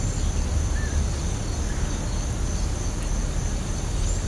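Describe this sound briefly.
Steady high-pitched insect chorus of outdoor insects, over a low steady rumble on the microphone.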